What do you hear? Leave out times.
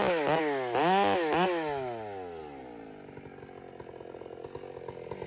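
Stihl chainsaw running under load.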